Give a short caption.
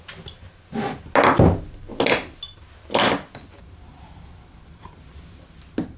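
Small metallic clinks and rattles of a pillow block bearing and a hand tool being handled on a plywood jig.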